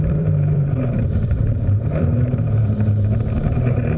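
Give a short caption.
Jet ski engine running at speed, its pitch dipping and rising with the throttle, over water rushing and splashing against the hull.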